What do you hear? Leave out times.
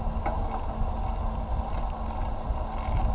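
Steady low rumble of wind on the microphone and tyre noise on asphalt, from a camera on a moving bicycle.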